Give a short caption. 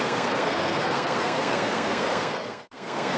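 Waterfall: water rushing steadily down a rocky cascade.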